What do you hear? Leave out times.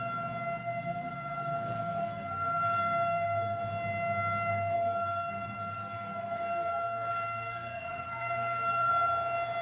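Federal Signal 2001-AC rotating outdoor warning siren sounding its single steady tone at full speed, heard from indoors.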